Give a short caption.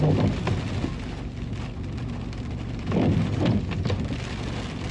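Steady rain falling on a car.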